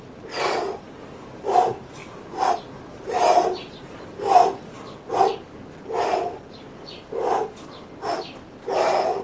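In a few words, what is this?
breathing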